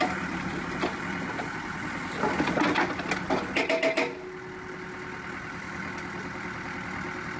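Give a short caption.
Cat 432D backhoe loader's diesel engine running steadily while an Arrowhead S60 hydraulic breaker, on its first test after fitting, hammers a lump of concrete in two short bursts of rapid blows.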